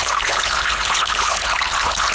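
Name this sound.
stream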